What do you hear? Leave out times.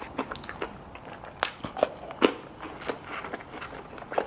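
Close-up chewing and crunching of crispy fried food, crinkle-cut fries and a fried chicken slider, with frequent sharp, irregular crunches and mouth clicks.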